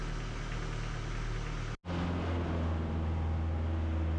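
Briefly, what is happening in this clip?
A motorboat's engine running steadily with a low drone.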